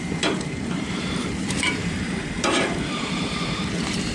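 Metal tongs clacking on a gas grill's grate and a glass baking dish as grilled octopus tentacles are moved across, three sharp clacks spread over the few seconds. Under them the grill hisses and sizzles steadily.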